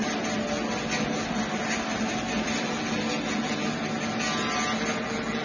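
Andis electric shaver buzzing steadily against the scalp as it shaves the side of a fade, a constant hum under a rasping hiss.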